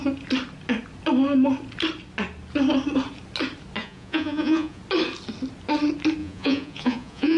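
A woman's voice vocalising without clear words in short, rhythmic phrases.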